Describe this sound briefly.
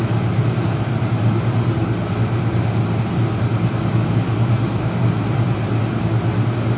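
Steady low mechanical hum with an even hiss over it, unchanging throughout.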